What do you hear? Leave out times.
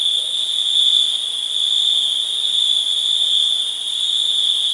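A chorus of crickets singing at night, one steady, unbroken high-pitched chirring that holds at an even level throughout.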